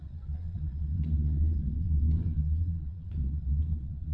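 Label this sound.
vehicle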